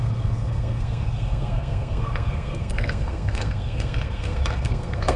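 Engine cylinder head being rocked loose from the cylinder by hand: scattered clicks and gritty scraping of metal, busiest near the end, over a steady low hum.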